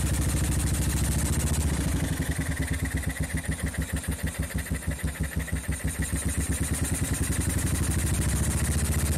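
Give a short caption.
1955 BMW R25/3's 247 cc single-cylinder four-stroke engine running with a soft, even exhaust beat. It idles.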